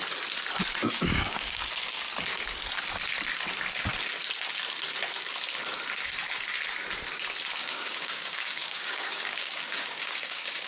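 Thin trickle of water running out of a hole in a rock face and splashing onto wet stones below: a steady hiss, with a few low thumps about half a second in.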